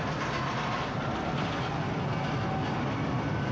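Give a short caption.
Electric pedestrian pallet truck being driven across a concrete warehouse floor: a steady rumble of the truck's motor and rolling wheels.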